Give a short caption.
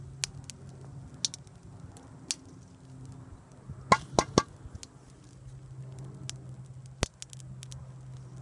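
A propane torch burner runs in a bucket furnace with a steady low rumble, while a metal skimmer scrapes and knocks against the crucible.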